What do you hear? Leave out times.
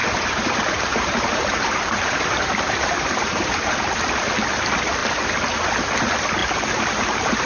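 Steady rushing of a flowing stream.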